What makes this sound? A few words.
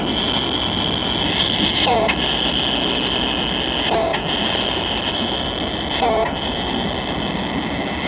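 kingfisher chick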